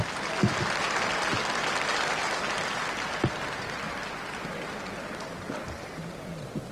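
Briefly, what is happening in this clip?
Audience applauding.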